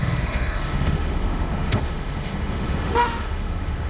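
Street traffic rumbling, with a short vehicle horn toot a little under three seconds in. Two sharp knocks stand out, one about halfway through and one near the end.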